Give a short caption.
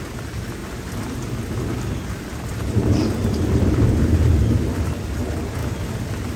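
Thunderstorm: steady rain hiss.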